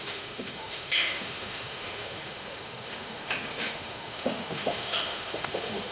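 Thick slices of rib roast sizzling on a hot grill grate, with a few short metallic scrapes and clicks of a steak turner against the grate as the steaks are flipped.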